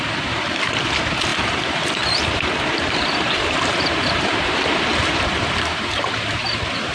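Water washing and dripping off a seine net as it is hauled out of a shallow pond and bunched up by hand, with a steady rush and scattered small splashes and drips.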